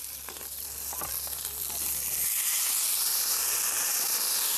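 A hot pan hissing and sizzling with steam after water is poured in. The hiss grows louder about two seconds in and then holds steady.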